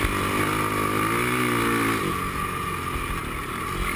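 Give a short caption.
Honda TRX450R quad's single-cylinder four-stroke engine running hard under race load, its revs rising and falling again and again as the rider works the throttle and gears.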